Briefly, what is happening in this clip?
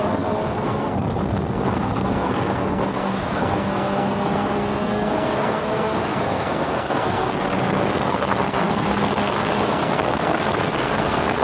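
Onboard sound of a historic open-wheel formula racing car at speed.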